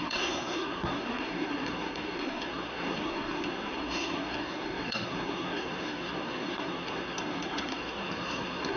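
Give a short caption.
Chopsticks clicking and scraping against a ceramic rice bowl during eating.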